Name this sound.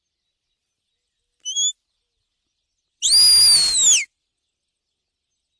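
animal call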